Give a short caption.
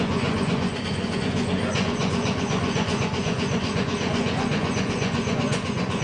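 Earthquake simulator running.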